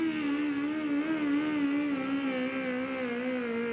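Garden Modified pulling tractor's engine held at high revs as it drags the weight sled under load. Its pitch wavers rapidly and sags a little near the end.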